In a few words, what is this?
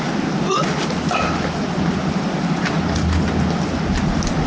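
climber grunt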